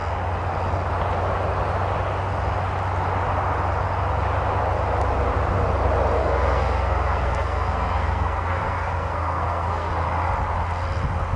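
New Holland T7060 tractor's six-cylinder diesel engine running steadily under load while pulling a mounted plough through the soil. It grows a little louder as it nears, peaking about six or six and a half seconds in.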